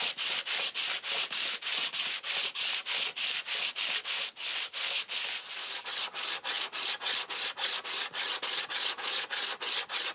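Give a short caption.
Natural stone rubbed back and forth on a diamond sharpening plate to lap its face flat: a gritty scraping in quick, even strokes.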